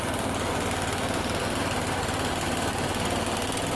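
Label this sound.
sled engine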